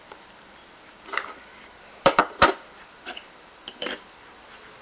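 Scattered light clicks and knocks of small plastic toy figures being tapped along a tabletop and handled, three in quick succession about two seconds in, over a steady background hiss.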